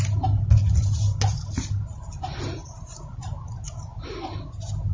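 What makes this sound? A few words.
paper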